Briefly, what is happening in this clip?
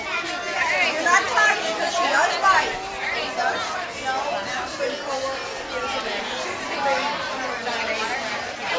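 Crowd chatter: many adults and children talking over one another at once, with no single voice standing out.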